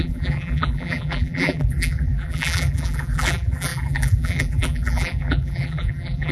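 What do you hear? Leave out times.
Close-miked mukbang eating.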